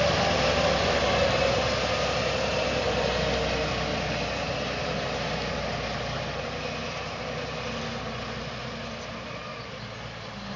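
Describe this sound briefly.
Claas Xerion 4200 tractor with a slurry tank, pulling a Horsch Tiger cultivator through the soil: its engine works under load along with the noise of the cultivator in the ground.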